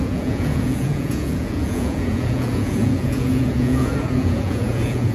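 Large vintage stationary engine running steadily.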